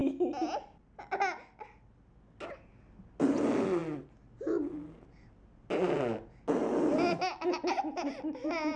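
A baby laughing hard in repeated bursts of giggles, the longest and most rapid run near the end.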